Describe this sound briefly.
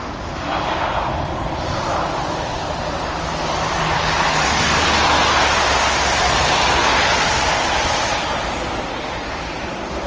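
Airbus A320 jet engines running as the airliner taxis.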